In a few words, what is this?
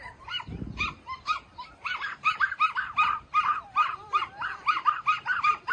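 dog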